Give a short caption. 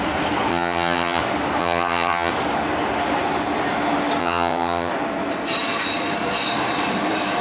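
Docklands Light Railway B2007 Stock train running, heard from inside the car, with a steady rumble of wheels on rail and a whine that slowly falls in pitch.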